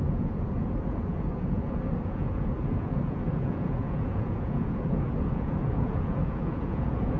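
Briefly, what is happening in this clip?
Car driving on a paved road, heard from inside the cabin: a steady low rumble of engine and tyres.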